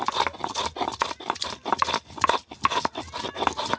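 Stone grinding roller (nora) rocked back and forth over a flat stone slab (sil), grinding wet ginger and garlic into paste. It makes a quick, steady rhythm of stone-on-stone knocks and scrapes, roughly four strokes a second.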